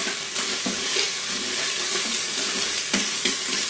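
Ginger, garlic and sesame seeds sizzling in hot sesame oil in the stainless inner pot of an Instant Pot on sauté, stirred with a utensil that scrapes and clinks against the pot several times.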